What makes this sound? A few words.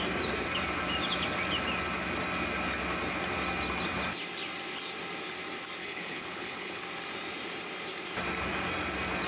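background noise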